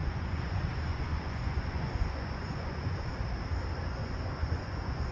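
Crickets trilling steadily at one high pitch, over a low, uneven rumble.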